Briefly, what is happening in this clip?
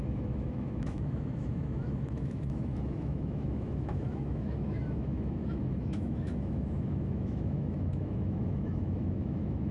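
Steady low rumble of engine and airflow noise inside the cabin of an Airbus A319 airliner on its descent, heard from a window seat beside the engine.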